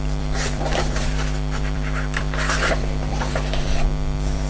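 Pages of a manga volume being turned by hand: paper rustling and sliding in several strokes, with a louder flip of a page near the end. A steady electrical hum runs underneath.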